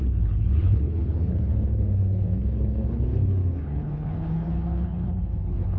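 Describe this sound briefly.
Off-road 4x4's engine running under load.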